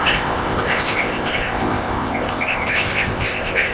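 Small birds chirping in short, repeated notes over a steady outdoor background noise, with a few crisp crunches as a cat chews dry kibble.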